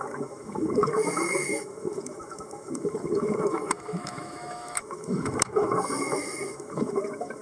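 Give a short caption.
Scuba diver breathing through a regulator underwater.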